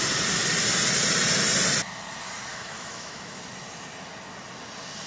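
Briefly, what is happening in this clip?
F-16D jet engine running with a steady high whine.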